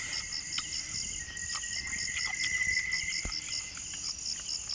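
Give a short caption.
Night insects calling, with crickets making a continuous, rapidly pulsing high trill.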